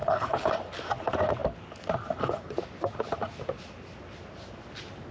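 A run of handling clicks, taps and knocks as a camera is adjusted on its handlebar mount, lasting about four seconds and then giving way to faint background.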